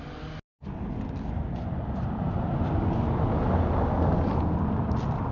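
A motor vehicle passing by on the street: its noise swells for about three seconds and then fades. There is a brief break in the sound about half a second in.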